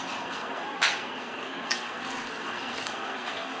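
Abalone slices frying in hot olive oil: a steady sizzle, with a sharp pop about a second in and a smaller one near two seconds.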